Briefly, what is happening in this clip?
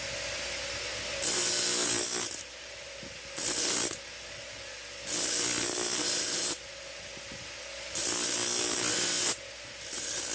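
Motor-driven grinding wheel running with a steady hum while a small steel blank is pressed against it in about a dozen short passes.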